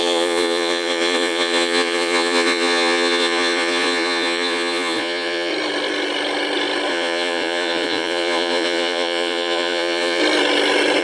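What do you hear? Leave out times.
Simulated V8 engine sound from an RC sound unit for a 1:12 Tamiya M1025 Humvee model, running at a steady pitch.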